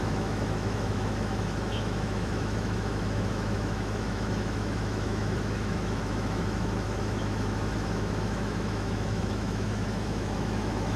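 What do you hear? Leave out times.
Heavy diesel engines of long-reach excavators running steadily: a low, even drone that holds one pitch throughout.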